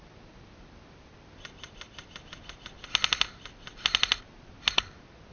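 Airsoft rifle firing: a few fainter single shots, then three short rapid bursts of sharp clicking shots, the last only two shots.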